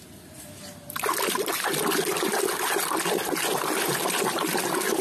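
Water sloshing and splashing as a hand scrubs a muddy toy figure in a tub of water, starting about a second in and going on with quick, uneven swishes.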